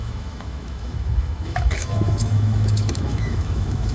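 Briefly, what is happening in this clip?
Bird chirping.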